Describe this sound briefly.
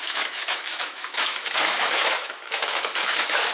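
Kraft-paper shipping bag crinkling and rustling as it is handled, torn open and pulled apart, in a long run of irregular crackly bursts.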